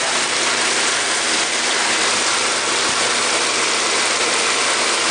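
Water jets spraying steadily from an overhead spray bar onto a freshly hydro-dipped Honda CT70 frame in a rinse tub: a steady hiss with a faint low hum beneath, the rinse stage after the dip.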